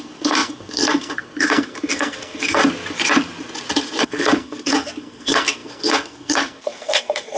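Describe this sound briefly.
Close-up chewing and crunching of a crusty pastry, in soft irregular bites.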